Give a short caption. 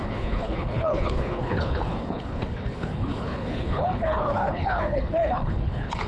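Scattered voices and shouts from players across an open ball field, over a low steady outdoor rumble.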